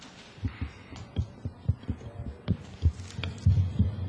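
A string of dull low thumps and knocks at irregular spacing, about three a second, the loudest near the end.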